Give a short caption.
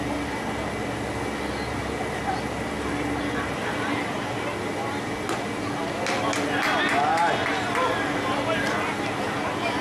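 Ballpark background of indistinct voices from spectators and players.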